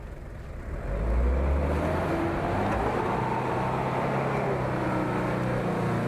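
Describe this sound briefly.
Toyota Land Cruiser 70-series engine revving up and falling back several times as the off-roader crawls and climbs out of a muddy rut, with a heavy low rumble between the revs.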